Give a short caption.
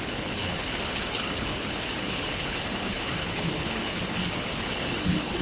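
Steady background hiss of the recording with a faint low hum coming and going; the wooden needles and yarn make no distinct clicks.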